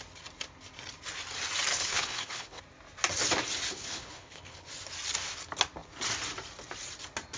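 Paper rustling and crinkling in irregular bursts, loudest about one and a half and three and a half seconds in, with shorter crackles later.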